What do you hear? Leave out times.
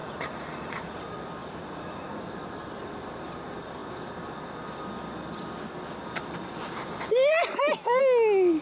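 Steady outdoor background noise with scattered clicks and knocks from a body-worn camera shifting as its wearer moves.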